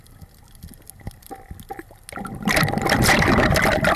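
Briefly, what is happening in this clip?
Scuba diver's regulator breathing underwater.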